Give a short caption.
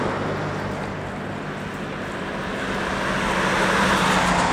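Road traffic.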